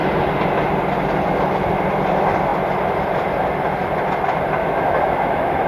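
A train of passenger coaches rolling along the track: a steady rumble of wheels on rails with a few faint clicks over the rail joints.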